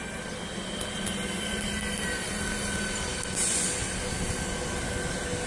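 Czech Railways InterPanter electric multiple unit rolling past. Its running noise is steady, with a low hum and a few sharp clicks, and it grows slowly louder.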